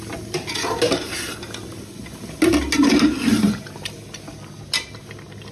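A metal spoon scraping and knocking against an aluminium pot as fried chicken tikka pieces are stirred through thick gravy, with a few separate knocks and the loudest scrape about two and a half seconds in.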